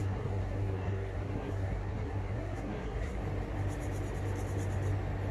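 Steady low hum and hiss of a room air conditioner, with faint pencil scratches on paper and a quick run of fine strokes about three and a half seconds in.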